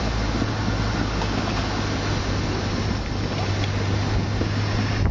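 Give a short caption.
Wind buffeting the microphone.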